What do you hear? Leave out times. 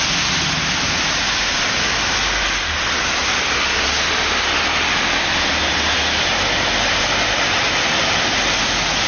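Rain and road traffic on a wet road: a steady hiss of rain and tyres on the wet surface, with the low rumble of passing vehicles' engines swelling and fading underneath.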